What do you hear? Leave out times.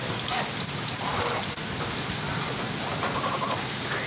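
Steady rain falling on wet ground and puddle water, an even hiss throughout, with a few faint short calls over it now and then.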